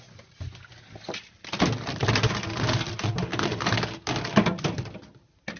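Thunks and clattering from something being handled inside a tumble dryer's metal drum. A few light knocks come first, then a dense, loud rattling run of about three seconds, then a single knock near the end.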